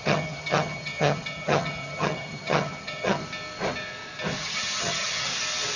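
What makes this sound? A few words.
steam locomotive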